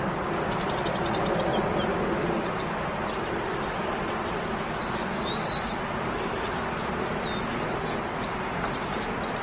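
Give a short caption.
Small wild songbirds chirping and calling: many short, high chirps, with three brief buzzy trills spread through, over a steady outdoor background hiss.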